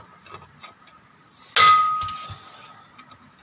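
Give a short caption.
Small clicks and taps of a screwdriver working at a wire terminal screw inside a sheet-metal machine housing.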